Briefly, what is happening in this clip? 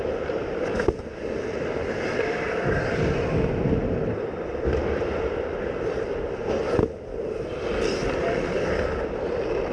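Ice-hockey play heard from inside the goal: skate blades scraping and carving on the ice, with scattered sharp clacks of sticks and puck over a steady rink hum.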